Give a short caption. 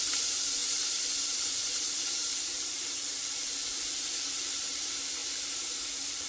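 Soaked, still-wet chana dal sizzling as it is dropped into hot oil in an aluminium pressure cooker: a steady hiss that slowly dies down, over a faint low hum.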